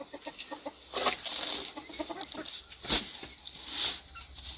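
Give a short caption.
Chickens clucking faintly.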